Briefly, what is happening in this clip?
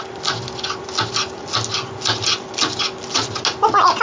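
Chef's knife slicing green onions against a wooden cutting board.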